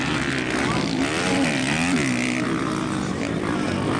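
Dirt bike engines revving on a motocross track, their pitch climbing and dropping as riders accelerate out of corners, with more than one bike running at once.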